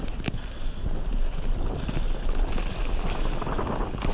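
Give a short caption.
Wind buffeting an action camera's microphone on a fast mountain bike descent, over the rumble of knobbly tyres on a wet dirt-and-gravel trail, with frequent knocks and rattles as the bike hits bumps. The noise eases briefly a few times.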